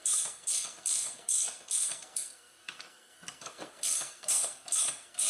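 Socket ratchet wrench clicking in short repeated strokes, about two or three a second, in two runs with a pause about halfway, while tightening bolts that squeeze the clutch plates down against their springs.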